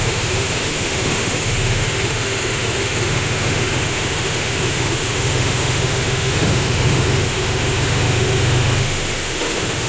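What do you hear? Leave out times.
John Deere 5039D tractor's three-cylinder diesel engine running steadily as the tractor drives slowly, over the constant rush of water pouring down a weir alongside.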